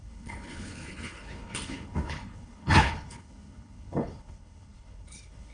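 Kitchen clatter of things being handled and set down: a few clicks and knocks, the loudest about two and a half seconds in and a softer one about a second later.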